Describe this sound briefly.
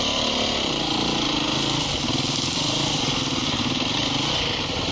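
Off-road motorcycle engine running under load, its pitch rising and falling with the throttle as the bike climbs a rough trail.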